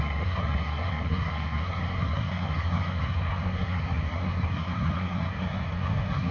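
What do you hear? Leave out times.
Diesel engine of a Shantui DH17C2 crawler bulldozer running steadily as the dozer pushes dirt, a constant low drone.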